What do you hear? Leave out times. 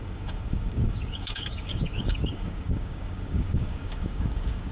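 Scattered metallic clinks and light knocks of hand tools working the hose clamps and heater hoses loose at an engine's water pump.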